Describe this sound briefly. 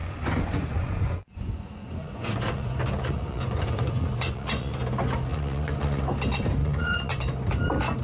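A JCB 3DX backhoe loader's diesel engine idling.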